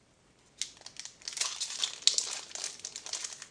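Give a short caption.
Crinkly packaging being handled, such as a foil booster pack wrapper, with rustling and small clicks.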